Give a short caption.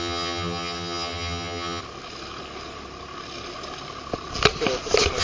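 Steady hiss of wind and water on open water, with a faint steady tone under it.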